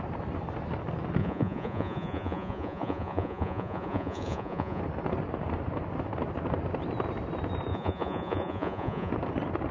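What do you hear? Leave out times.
Large fireworks display going off.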